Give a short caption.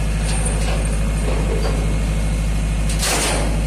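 Heavy truck engine running steadily while building materials are unloaded by crane.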